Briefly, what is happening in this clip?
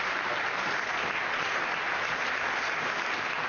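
Audience and the people on stage applauding together: steady, dense clapping with no break.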